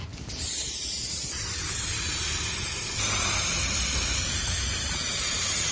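Aerosol primer spray can hissing in one long continuous burst, starting about half a second in. The can is starting to run low on pressure.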